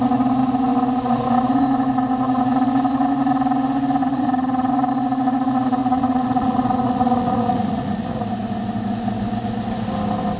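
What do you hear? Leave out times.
Quadcopter motors and propellers humming steadily, heard from a camera mounted on the drone.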